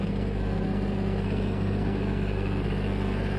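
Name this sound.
tractor engine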